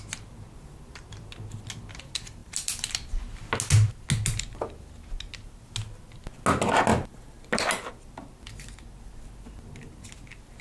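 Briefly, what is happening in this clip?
LEGO Technic plastic parts handled and pressed together: scattered clicks and rattles as gears, beams and pins are fitted, with a few short scrapes.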